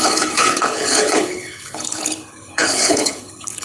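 Steel ladle stirring milky masala chai in a metal saucepan, clinking and scraping against the pan in a few quick spells, the busiest in the first second and another about three seconds in.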